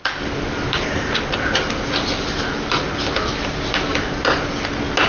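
Small screwdriver working the screws at the bottom of a laptop LCD screen: a series of irregular light clicks and ticks, metal on metal and plastic, with the sharpest few in the second half.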